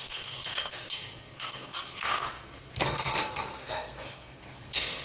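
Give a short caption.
Metal spoon clinking and scraping against a stainless steel wok while seasonings are stirred into pork pieces.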